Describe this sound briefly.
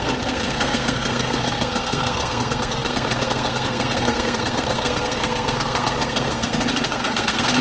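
Dirt bike engine running at a steady trail-riding pace.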